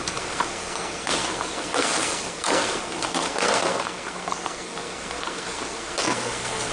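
Irregular knocks, taps and short scraping clatters over a steady low hum, with the loudest bursts a little under one and a half seconds in, around two and a half and three and a half seconds in, and again near the end.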